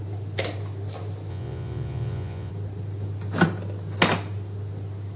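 A few light knocks of plastic popsicle and kulfi moulds being handled and set down on a kitchen cupboard shelf, the two near the middle the clearest, over a low steady hum.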